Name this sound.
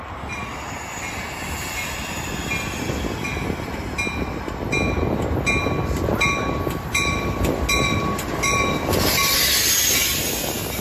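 commuter train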